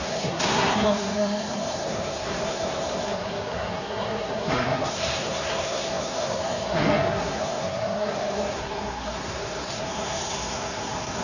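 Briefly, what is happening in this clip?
Anyang 31.5 kJ CNC die-forging hammer running while hot-forging a billet.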